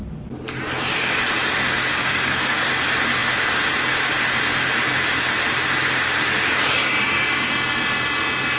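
Small handheld heat gun switched on about half a second in and blowing steadily, shrinking heat-shrink tubing over a soldered wire splice. A thin higher whine joins for a couple of seconds about six and a half seconds in.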